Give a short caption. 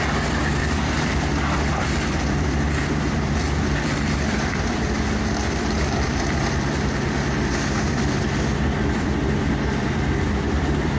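Fire engine's diesel engine running steadily as it pumps water to the hose lines, with a low, even hum under a constant rushing noise.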